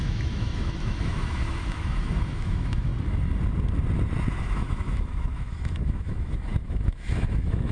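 Gale wind buffeting an exposed microphone on a sailboat's bow in a steady heavy rumble, with the rush of breaking seas along the hull. It dips briefly about six and a half seconds in.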